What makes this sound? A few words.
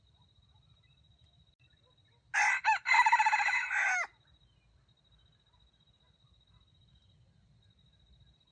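rooster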